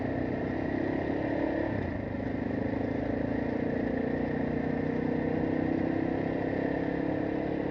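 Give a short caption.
AKT TT 250 Adventour's single-cylinder engine running at low speed in traffic.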